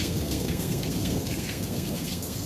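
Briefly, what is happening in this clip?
Heavy rain falling in a steady patter, with thunder rumbling low underneath.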